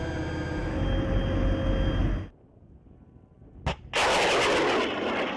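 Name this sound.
missile launch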